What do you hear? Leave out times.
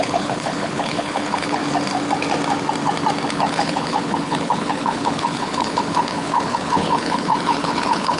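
Tin-can pop-pop boat's candle-heated boiler diaphragm popping rapidly and evenly as the steam engine runs.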